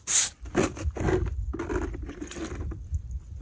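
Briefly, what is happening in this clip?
Stiff-bristled hand brush scrubbing back and forth across the surface of a cast black concrete step slab in quick rasping strokes. The strokes come in runs.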